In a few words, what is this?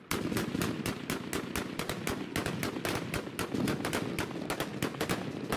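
gunfire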